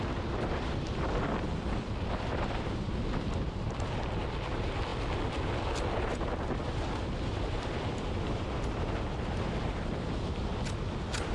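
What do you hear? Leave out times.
Loud, steady wind rumble on the microphone as a Onewheel GT-S electric board rolls over a dirt and gravel trail, with scattered sharp clicks throughout.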